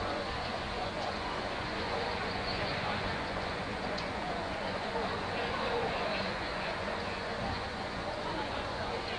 Zolnierska, Szczecin, Poland
Students at entrance to school.